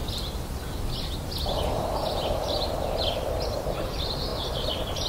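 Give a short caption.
Small birds chirping and twittering over and over.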